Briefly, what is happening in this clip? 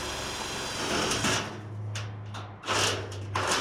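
A cordless drill driving screws into galvanized steel studs.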